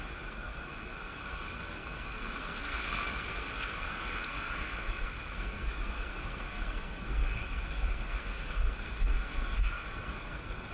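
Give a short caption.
Wind buffeting the microphone in uneven gusts, over a steady wash of surf breaking on jetty rocks.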